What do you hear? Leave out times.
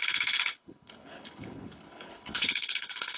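Quick metal-on-metal tapping in about ten short bursts with pauses between: a screwdriver and a 17 mm wrench are tapping on the cast aluminium motor cover of a Bosch Brute jackhammer to loosen it.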